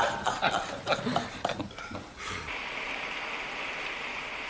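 Several men chuckling and laughing for about two seconds. After a brief drop, a steady hiss of running stream water takes over.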